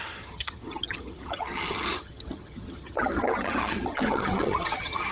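Canoe being paddled: faint swishes and drips of water off the paddle, with scattered small knocks and clicks, growing louder with a few splashy strokes about three seconds in.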